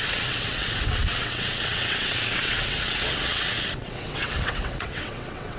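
Steady hiss of a Steamfast SF-717 mini steam iron being pressed and slid over paper on wax paper to melt crayon. The hiss stops about four seconds in when the iron is set down, followed by a few faint taps and paper rustles.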